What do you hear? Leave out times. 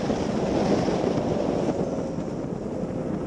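Formula One tunnel-hull powerboat running at racing speed, heard from on board: the outboard engine's steady drone under a heavy rush of wind on the microphone and water spray off the hull.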